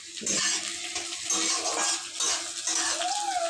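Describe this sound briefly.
Finely chopped onions sizzling in hot oil in a steel kadai on a gas burner.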